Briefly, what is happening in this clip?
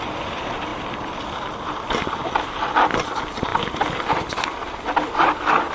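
1992 Trek 820 rigid-fork mountain bike rolling over a rough dirt trail.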